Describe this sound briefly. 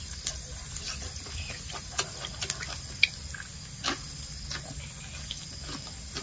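People eating grilled chicken with their hands: faint, irregular small clicks and smacks of chewing and of spoons and plates being handled, over a steady high-pitched hiss.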